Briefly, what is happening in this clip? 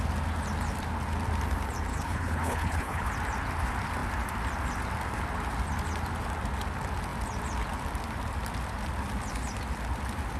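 Light spring rain falling steadily.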